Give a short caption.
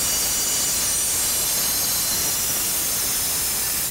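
Bandsaw blade cutting through a thick wooden decoy-head block.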